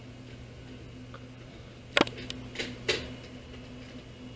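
Three sharp plastic-and-metal clicks within about a second, the first the loudest, as latches and connectors inside a Dell PowerEdge R710 server are worked by hand, over a steady low hum.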